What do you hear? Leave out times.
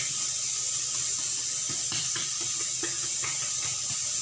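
Hands spreading and stretching oiled msemen dough thin on a granite countertop: soft sticky rubbing with a few light taps, over a steady hiss.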